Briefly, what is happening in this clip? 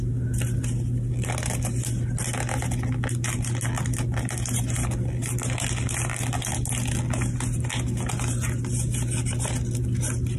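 A sheet of paper being folded and creased by hand: short, irregular crinkles and rustles as the paper is bent and pressed flat, over a steady low hum.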